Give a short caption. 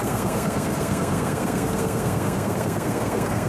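Helicopter running steadily, its turbine and rotor noise unbroken throughout.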